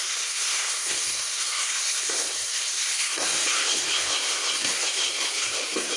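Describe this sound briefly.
Chowmein noodles and a cracked egg sizzling and frying in a hot pan while a spatula stirs and tosses them, scraping through the noodles with occasional knocks against the pan.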